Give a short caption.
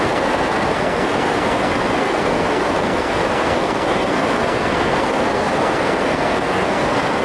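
Steady rushing wind noise from air streaming past the onboard camera of a Skyshadow S800 FPV flying wing in flight, loud and even with no changes.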